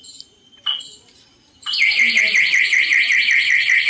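Mahindra Scorpio S10's anti-theft alarm, set off by a door being opened from inside while the car is locked: short high beeps about once a second, then about two seconds in a loud, rapidly pulsing siren.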